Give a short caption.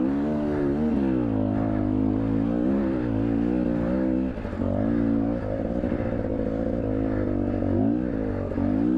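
KTM EXC 250 TPI two-stroke single-cylinder dirt bike engine under riding load.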